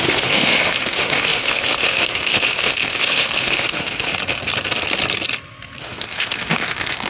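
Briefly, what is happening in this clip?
Cooking at a pot.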